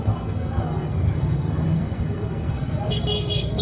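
Street traffic: a low engine rumble and voices, then a vehicle horn beeping in several short, high-pitched toots about three seconds in, with one more near the end.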